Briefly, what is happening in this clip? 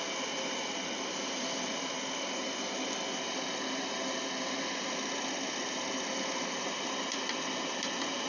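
Steady fan-like whir and hiss with faint steady hum tones.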